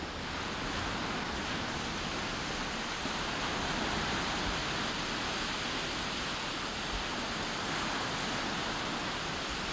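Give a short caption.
Small waves breaking and washing up on a beach.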